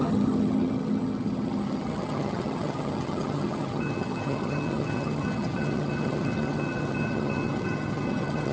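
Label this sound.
crossing bell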